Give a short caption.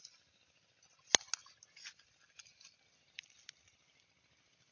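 A handful of sharp clicks and light ticks.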